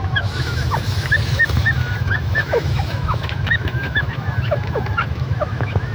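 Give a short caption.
Grey francolin giving soft, faint calls: scattered short chirps and quick falling notes.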